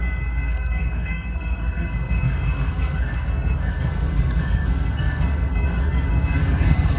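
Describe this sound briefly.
Approaching diesel freight locomotive.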